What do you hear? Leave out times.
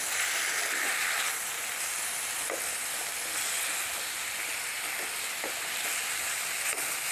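Meat chunks and sliced onions sizzling in a steel frying pan on high heat while being stirred, with a metal slotted spoon clicking and scraping against the pan now and then.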